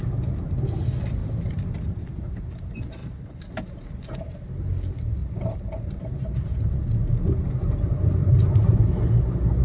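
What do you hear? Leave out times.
Suzuki WagonR heard from inside the cabin while driving over a paver-block road: a steady low rumble of tyres and engine with faint scattered ticks.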